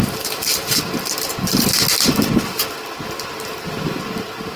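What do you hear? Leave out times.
Brown packing tape and plastic wrap being slit with a blade and ripped off a long cardboard parcel.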